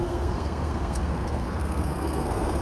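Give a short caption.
Steady outdoor background noise: a low rumble with a faint high hiss and no distinct event.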